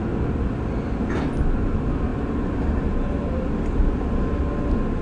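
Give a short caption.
Inside an electric express train car as it pulls away from a station.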